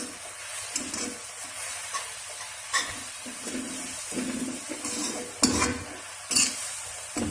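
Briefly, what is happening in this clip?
A metal spoon scraping and clinking against a metal kadhai as fried vermicelli is stirred in heating milk.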